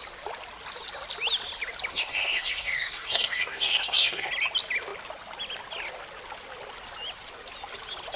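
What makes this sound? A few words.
bird chicks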